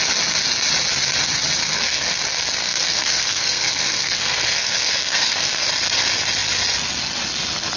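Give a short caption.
Shielded metal arc (stick) welding with a 1/8-inch 7018 electrode, running a fill pass in a horizontal groove joint. The arc crackles and sizzles steadily and evenly.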